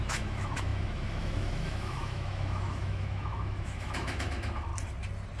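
Wind rumbling on the microphone, with cloth rustling and a few sharp snaps and clicks as dried clothes are pulled off a clothesline, several of them together near the end.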